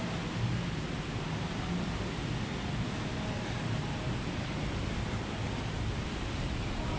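Steady rushing wind noise on a cruise ship's open upper deck, with a faint low hum underneath.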